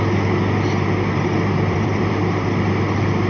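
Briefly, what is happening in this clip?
Bird chirping.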